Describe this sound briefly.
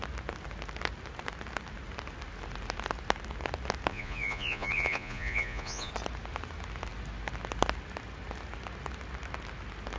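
Steady rain, with many close drop ticks on an umbrella overhead.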